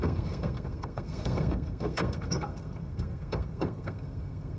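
Irregular knocks and clunks from a riding mower being shifted and handled in a pickup truck's bed, with footfalls on the bed, over a steady low hum.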